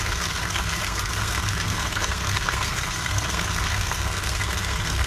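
Onions and ginger-garlic paste sizzling in oil in a kadai: a steady frying hiss with fine crackling.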